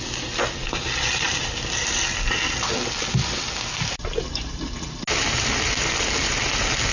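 Food sizzling as it fries in a pan, with a few light clicks. The sizzle drops away for about a second past the middle, then comes back louder.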